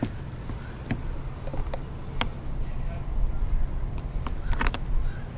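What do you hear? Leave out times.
Scattered sharp metal clicks and knocks from hand tools, including locking pliers clamped on an old metal bracket being worked loose, over a steady low rumble.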